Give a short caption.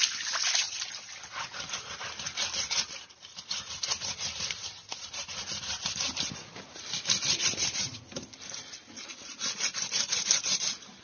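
Water pouring and splashing over freshly dug cassava roots on a stone slab as they are washed, a continuous splashing trickle broken by a couple of brief cuts.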